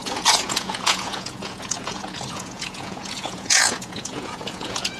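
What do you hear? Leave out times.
Close-up eating of fuchka (pani puri): hollow fried puri shells cracking and crunching as they are poked open and bitten, with wet bites of the water-filled puris, in irregular bursts.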